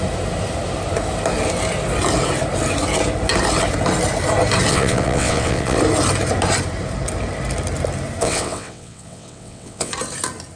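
Metal spoon stirring sugar syrup in a metal pan, scraping and clinking against the sides, with the hot syrup sizzling. About eight and a half seconds in it drops off sharply to a quieter bubbling with a few light clinks.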